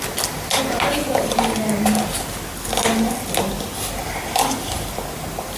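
Hands pressing duct tape around the spout of a plastic funnel and handling the funnel: a few faint crinkles and clicks, spaced a second or so apart.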